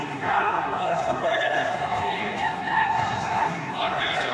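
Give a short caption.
Coaches and spectators shouting at the wrestlers in a gym.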